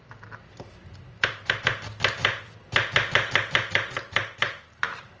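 Kitchen knife slicing an onion on a plastic cutting board: a run of quick knife strokes starts about one and a half seconds in, gets faster at about five or six strokes a second from about three seconds in, and ends with a couple of single strokes.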